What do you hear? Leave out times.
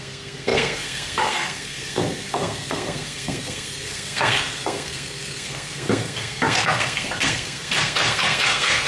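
A kitchen knife chops celery on a wooden chopping board in two quick runs of strokes, with single cuts between. Beneath it, onion sizzles steadily as it fries in oil in a steel pot.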